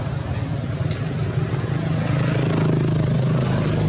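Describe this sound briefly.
A motor engine running steadily with a low hum that grows louder and softer by turns.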